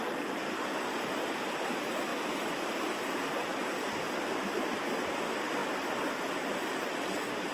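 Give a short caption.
Ocean surf washing over a rocky shoreline: a steady, continuous rush of water with no distinct breaks between waves.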